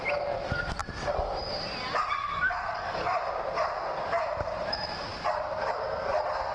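Small dogs barking and yipping, calls overlapping one another in a fast, continuous run.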